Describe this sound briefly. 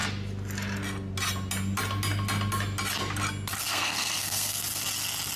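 Stick welding with a 7024 rod, laying a short tack weld: a few sharp clicks over a low hum as the rod is scratched against the plate.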